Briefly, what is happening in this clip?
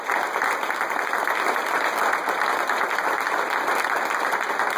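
Audience applauding steadily and without a break for nearly half a minute.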